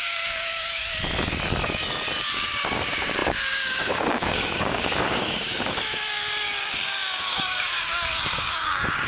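Zip-line trolley pulleys running along the steel cable, a steady whine that slowly falls in pitch, under heavy wind rush and buffeting on the microphone.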